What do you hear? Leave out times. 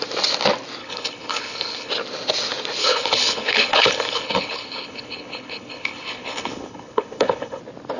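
A pug in a cardboard box biting and tearing at the cardboard: crinkling, rustling scrapes with sharp cracks now and then.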